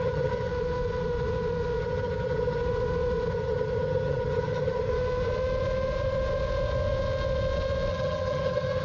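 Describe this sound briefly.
FPV drone's motors and propellers whining steadily in cruising flight, the pitch creeping slightly higher across the stretch, over a low rushing noise.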